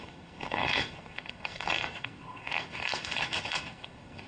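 Paper crinkling and rustling in short irregular bursts as it is tipped and shaken to pour cornstarch, a little at a time, into a bowl.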